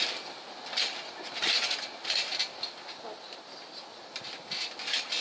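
Garden trampoline springs squeaking in short, irregular bursts as the girls bounce on the mat.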